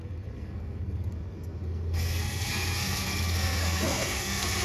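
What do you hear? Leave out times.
A large two-man chainsaw, driven by a cable-fed electric motor, running steadily as it cuts crosswise through a log. The sound changes abruptly several times.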